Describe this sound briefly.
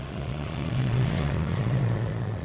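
Road vehicle engines running past on a street.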